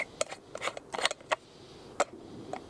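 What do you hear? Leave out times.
Stovetop moka pot being unscrewed and taken apart.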